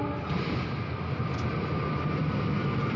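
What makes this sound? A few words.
train horn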